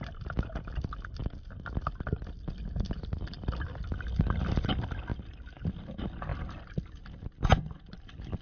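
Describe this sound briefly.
Underwater sound picked up by a camera during a spearfishing dive.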